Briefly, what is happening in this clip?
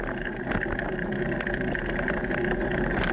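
Mountain bike rolling along a dirt singletrack: a steady rumble of tyres on the trail and rattle of the bike, full of small knocks and clicks from the bumps.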